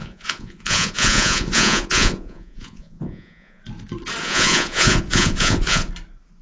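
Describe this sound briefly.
DeWalt cordless drill/driver run in short bursts, driving screws through a shower valve trim plate: one brief pulse.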